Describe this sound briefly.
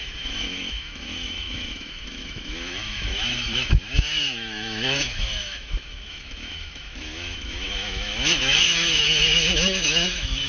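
Two-stroke KTM 125 SX motocross bike engine revving up and falling back again and again as it shifts gears, with wind rushing on the microphone.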